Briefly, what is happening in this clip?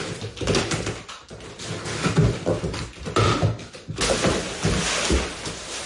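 Cardboard box being opened by hand: a knife slicing packing tape and the flaps scraping and knocking as they are pulled back.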